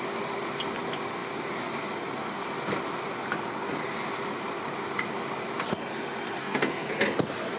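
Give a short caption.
Tow truck engine running steadily with a constant hum. Scattered short knocks and clanks come through.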